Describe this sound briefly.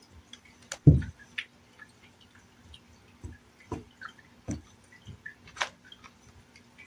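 Scattered light taps, clicks and scratches from cats' paws and claws scrambling on a carpeted, sisal-wrapped cat tree.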